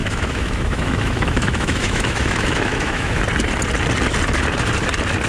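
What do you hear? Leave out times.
Mountain bike running fast down a rough gravel trail: steady tyre crunch over stones with rattling from the bike.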